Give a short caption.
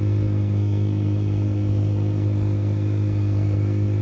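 Tohatsu 3.5 hp four-stroke single-cylinder outboard motor running steadily under way, pushing a small boat. It holds a constant low, even hum.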